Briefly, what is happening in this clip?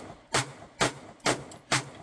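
Semi-automatic pistol fired rapidly.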